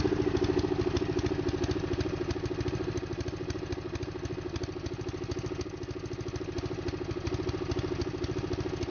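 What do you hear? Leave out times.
Riding lawn mower engine, converted to run on propane, running steadily at idle.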